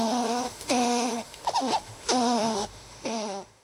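Five short, wavering animal-like calls, each about half a second long and roughly a second apart. The shorter middle one slides in pitch.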